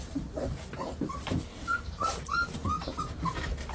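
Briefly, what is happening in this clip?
Caucasian Shepherd puppy whimpering in short, high squeaks, again and again, with soft clicks in between, while it is fed a dewormer syrup it dislikes from a syringe.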